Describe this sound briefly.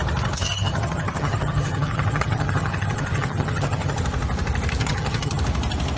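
A motor engine running steadily with an even low throb.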